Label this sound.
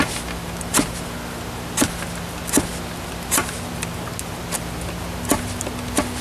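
knife whittling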